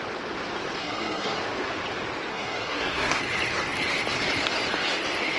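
Steady wind noise on the microphone, with a faint high steady tone joining about two and a half seconds in.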